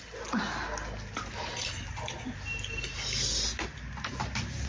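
Scattered light clicks and taps of tableware as the momos are tasted, over quiet room tone, with a faint short voice sound about half a second in.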